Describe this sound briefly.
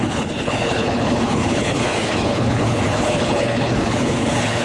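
Double-stack intermodal container train's well cars rolling past close by: a loud, steady rumble of steel wheels on rail, with repeated clicks as the wheels cross rail joints and a faint wavering high-pitched wheel squeal.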